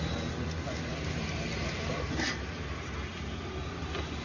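Steady low rumble of a lit gas burner under an iron griddle, mixed with outdoor background noise. A single sharp clack comes a little past halfway, and another right at the end.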